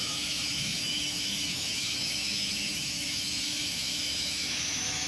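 Hindustan Hydraulics EHPe 100 CNC press brake's hydraulic system running steadily. A constant hum with an even hiss over it.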